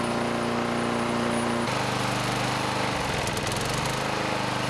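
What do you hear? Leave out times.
Small single-cylinder lawn mower engine running steadily at about 3,500 rpm.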